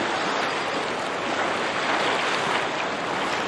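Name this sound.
river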